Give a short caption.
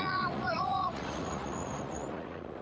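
Wind rushing over a camera outside the window of a moving pickup truck towing a boat, over steady road and tyre noise.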